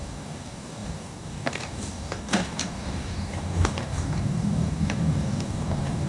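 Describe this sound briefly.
Hands handling a small plastic doll head and a squeeze bottle on crumpled paper: a dozen or so scattered light clicks and rustles, over a low steady hum.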